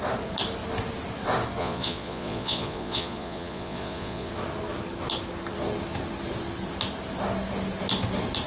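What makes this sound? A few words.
computer mouse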